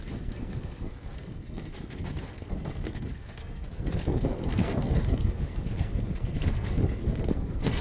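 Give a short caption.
Wind buffeting the microphone.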